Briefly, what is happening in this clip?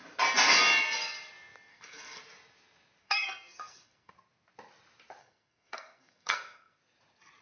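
A kitchen knife, a plastic cutting board and a plastic plate clattering as watermelon is sliced and the slices are set down.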